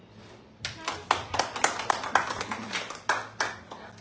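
A small audience clapping briefly for about three seconds, starting about a second in. The claps are sharp and irregular.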